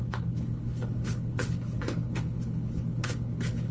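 A tarot deck being shuffled by hand, overhand style: short soft slaps of cards dropping onto the deck, about three or four a second.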